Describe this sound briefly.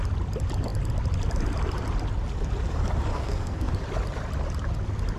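Seawater lapping and splashing, with a steady low rumble of wind on the microphone and a few brief hissing splashes.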